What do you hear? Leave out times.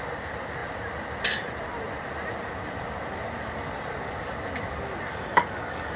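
Steady crowd hubbub and hum of a busy outdoor market, with a few sharp, isolated cleaver strikes on a wooden chopping board.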